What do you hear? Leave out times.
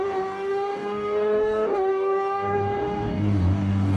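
Race car engine at full throttle on a hillclimb, revs climbing in steps through upshifts.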